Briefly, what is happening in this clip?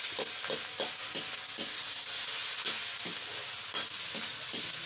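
Egg bhurji frying in a wok with a steady sizzle, while a spatula stirs it and scrapes and clicks against the pan many times.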